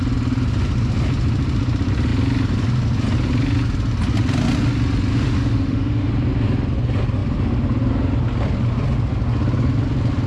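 ATV engine running steadily while being ridden.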